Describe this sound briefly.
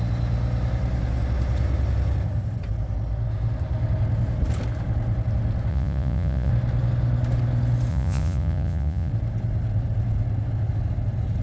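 Volvo VNL780 semi-truck's diesel engine heard from inside the cab, pulling away and working up through the gears of its manual transmission. The engine note dips briefly at each of several shifts. A few sharp clicks come over the engine sound.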